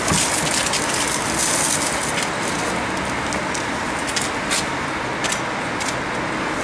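Street ambience: a steady hum of distant traffic with scattered light clicks and rustles.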